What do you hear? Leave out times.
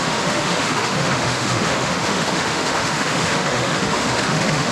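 A river flowing, an even, unbroken rush of running water.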